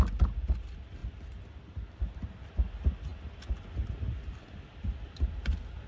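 Palms slapping a Molle storage panel bracket against a car's rear cargo-area plastic trim, pressing it on to bond its adhesive backing. The dull thumps come in quick runs, a cluster at the start, a few scattered ones, then another cluster near the end.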